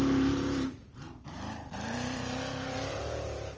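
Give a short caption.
Off-road race buggy engine revving hard.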